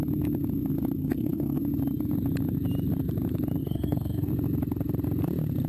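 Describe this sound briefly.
Quad (ATV) engine running close up while riding.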